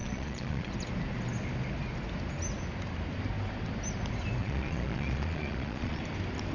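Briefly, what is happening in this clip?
Many short, high-pitched bird chirps from the dawn chorus, scattered throughout over a steady low hum.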